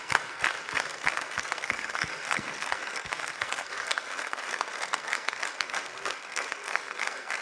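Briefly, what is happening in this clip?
A large audience applauding.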